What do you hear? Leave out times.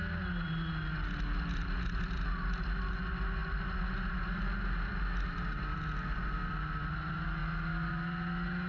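Legends race car's motorcycle-derived engine heard from inside the car during a race, over steady wind and road rush.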